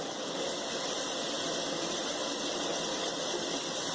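Steady rushing hiss from a pot of chicken and potato curry cooking over a gas burner, with one short knock right at the start.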